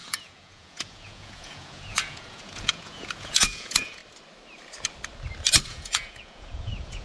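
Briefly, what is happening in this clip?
Hand-squeezed manual staple gun driving staples through chicken wire into a log post.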